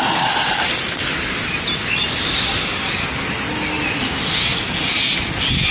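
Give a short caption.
Shallow muddy water sloshing and splashing as a hand grabs a fish.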